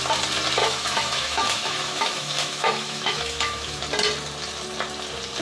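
Sliced shallots and curry leaves sizzling in hot sesame oil in a pan while they are stirred, a spatula knocking and scraping against the pan now and then.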